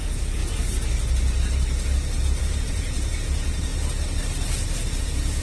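Steady low rumble of a bus's engine and tyres on a rough, debris-strewn mountain road, heard inside the passenger cabin.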